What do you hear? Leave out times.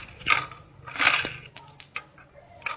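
Dry coconut-leaf midrib sticks (lidi) rustling and clicking against each other as they are bent and threaded by hand into a woven plate, in irregular bursts of crackling with sharp ticks.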